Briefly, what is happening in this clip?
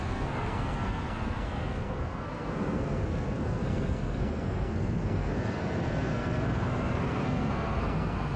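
Steady road traffic noise with a constant low rumble and no clear single event.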